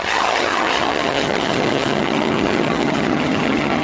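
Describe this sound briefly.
Fighter jet making a display pass.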